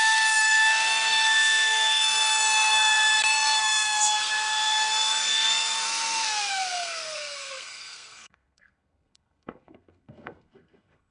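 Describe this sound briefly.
Electric plunge router running at full speed with its bit cutting along the edge of a wooden door frame: a steady high whine with the rasp of cut wood.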